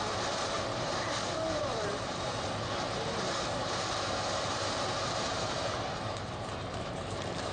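Ground fountain firework spraying sparks with a steady hiss, easing off a little near the end.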